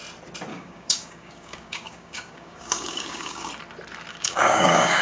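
A man drinking an iced drink from a glass: scattered clinks of ice against the glass and the sound of liquid being drunk, with a loud breathy swell near the end.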